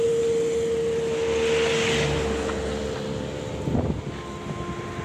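Road traffic going past, with a steady engine hum that stops about three and a half seconds in and a single knock about four seconds in.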